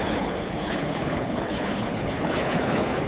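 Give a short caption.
The Embraer 175's two GE CF34-8E turbofans at takeoff thrust as the jet lifts off and climbs out: loud, steady jet noise with a thin high fan whine that slowly drops in pitch.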